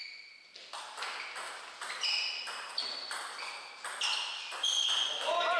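Table tennis rally: the plastic ball ticking sharply off the paddles and bouncing on the table, a run of about ten short ringing clicks, some close together, every half second or so. Voices rise near the end as the point finishes.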